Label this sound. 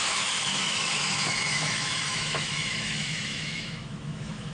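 vehicle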